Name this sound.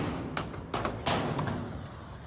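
skateboard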